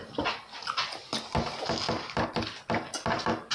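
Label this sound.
dog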